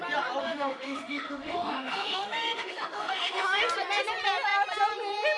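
Several women crying and wailing in grief over one another amid a crowd's overlapping voices, with high, wavering cries about two seconds in and again near the end.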